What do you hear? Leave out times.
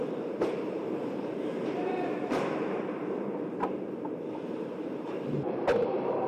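Ice hockey play: a steady rumble of skates on the ice, broken by about five sharp clacks of sticks and puck.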